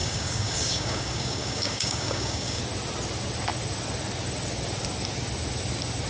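A single sharp click about one and a half seconds in, over a low steady hum, with a much fainter tick a couple of seconds later.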